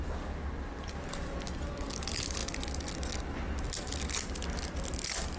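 Foil trading-card pack being torn open, its wrapper crinkling and crackling, with a sharp snap a little past three and a half seconds in and the loudest crackle about a second before the end.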